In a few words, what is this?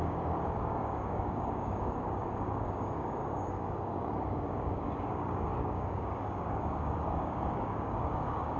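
vehicle horn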